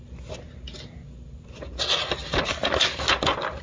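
A large paperback picture-book page being turned by hand: a rustling, crackling sweep of paper about halfway through, after a quiet start.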